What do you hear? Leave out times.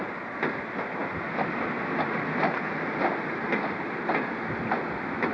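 Electric locomotive-hauled passenger train passing.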